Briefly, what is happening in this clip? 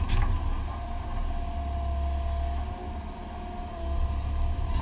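Excavator's diesel engine and hydraulics running under load, heard from inside the cab: a deep steady rumble with a steady whine over it. Scattered sharp knocks and clanks come through as the bucket digs into the rubble of the old foundation.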